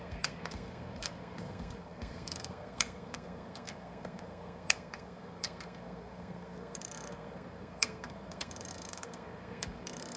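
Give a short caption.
Hand torque wrench ratcheting and clicking on the cam cap bolts of a Kawasaki 12F jet ski engine, torquing them to 106 inch-pounds. Sharp irregular clicks and short ratchet rasps come throughout over a low steady hum.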